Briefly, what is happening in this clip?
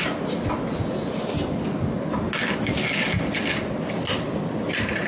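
Press-on nails and their plastic packaging being handled: a string of sharp clicks, with crinkling in between.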